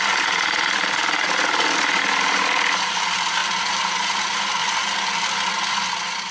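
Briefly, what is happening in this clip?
Atlas lathe running at speed with a router bit in the chuck, milling a slot in an aluminium block on the cross slide.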